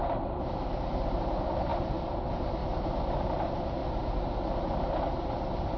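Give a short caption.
2012 Detroit DD13 inline-six diesel engine idling steadily.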